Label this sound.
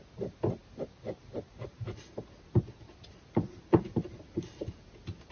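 hand drill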